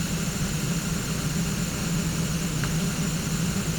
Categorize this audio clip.
Soundscapes > Nature